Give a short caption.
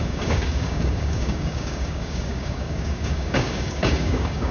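DR1A diesel multiple unit rolling into a station, heard from the carriage window: a steady low rumble with its wheels clicking over rail joints in pairs, several times.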